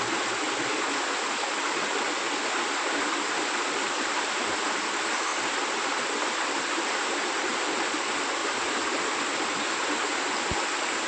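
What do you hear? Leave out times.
Steady rush of running water from a rainforest waterfall and creek cascades.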